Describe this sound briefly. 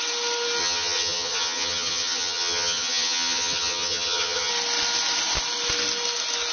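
Upright vacuum cleaner running steadily with a constant humming whine, pushed back and forth over carpet, with many small crunches and crackles as scattered debris is sucked up.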